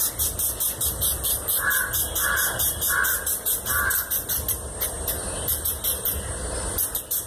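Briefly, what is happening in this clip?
Crows cawing in short runs of about four calls, heard a few times, over a fast, even, high-pitched ticking that carries on throughout.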